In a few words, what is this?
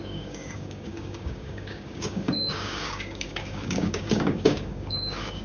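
refrigerator alarm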